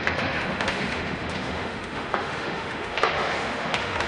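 Game noise in a sports arena: a steady hiss with scattered sharp clacks and knocks, about a dozen in all.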